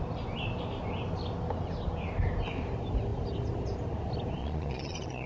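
House sparrows chirping: many short, high chirps one after another, over a steady low background rumble that drops away near the end.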